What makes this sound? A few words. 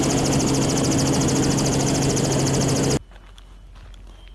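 wind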